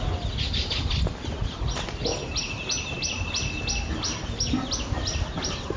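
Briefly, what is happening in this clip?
Baya weavers chattering at their nests.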